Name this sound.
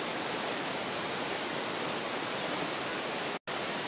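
hiss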